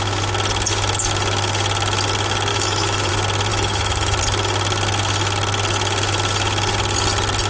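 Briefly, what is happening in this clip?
Super 8 film projector running: a steady mechanical whir and hum.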